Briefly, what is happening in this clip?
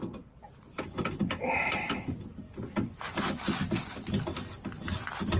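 A Torx bit on an extension being turned by hand to start the door hinge bolts of a car door, with metal scraping and rubbing.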